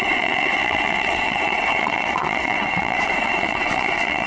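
Steady hiss of a Coleman two-burner propane camp stove burning under a frying pan of oil. A couple of light sharp clicks come about halfway through.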